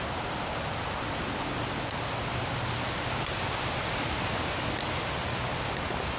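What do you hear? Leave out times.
Outdoor ambience.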